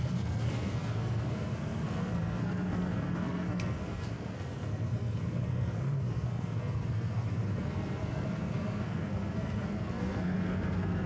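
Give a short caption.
Twin outboard motors running in gear, churning prop wash as the towboat holds against another boat; their low drone shifts up and down in pitch with throttle changes.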